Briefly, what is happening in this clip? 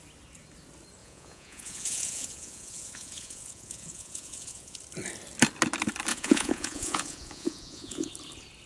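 Hands squeezing and mashing water-soaked bread in a plastic bucket: irregular wet squelching and crackling, mixing bread groundbait.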